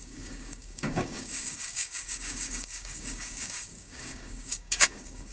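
Pancake in a hot non-stick frying pan, faintly sizzling. The pan is shuffled and lifted with a rubbing scrape about a second in. The pancake is then tossed and lands back in the pan with a sharp slap near the end.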